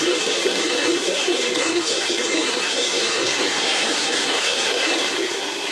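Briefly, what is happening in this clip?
O-gauge model trains running on the layout track.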